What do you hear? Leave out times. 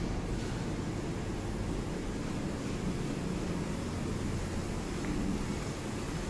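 Steady, even hiss of factory-floor ambient noise, with no single machine standing out.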